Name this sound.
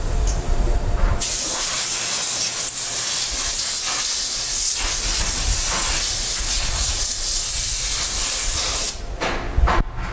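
hiss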